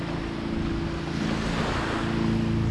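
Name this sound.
waves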